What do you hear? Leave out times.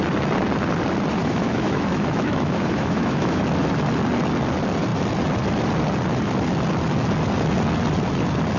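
Steady, loud engine drone with a low hum underneath.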